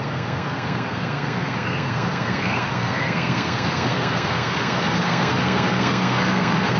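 Steady low hum of a distant engine, slowly growing louder, over an outdoor noise haze. Three faint short rising chirps come about one and a half to three seconds in.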